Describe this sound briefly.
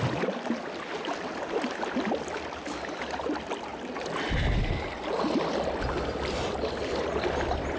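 Fast river current rushing and gurgling close to the microphone, steady throughout. A few short, low thumps stand out.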